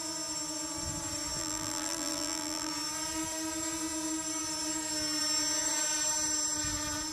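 Custom-built quadcopter's four motors and propellers running in flight: a steady buzzing whine with a high hiss above it. It grows louder about five to six seconds in as the drone passes close and climbs, then eases off near the end.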